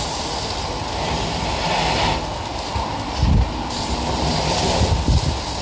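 Wind buffeting the microphone, an irregular low rumble over a steady hiss, with two stronger gusts about three and five seconds in.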